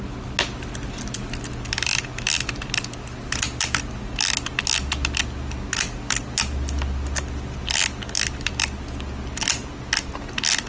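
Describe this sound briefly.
Olympus PEN EE-S half-frame film camera being handled: scattered sharp, small mechanical clicks and knocks.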